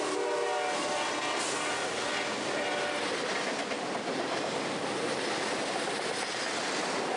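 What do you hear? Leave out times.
Double-stack freight train led by GE Dash 9 diesel locomotives approaching and passing at speed, the lead unit sounding its chime horn.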